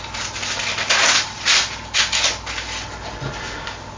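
Thin Bible pages being turned by hand, a few crisp rustles of paper between about one and two and a half seconds in.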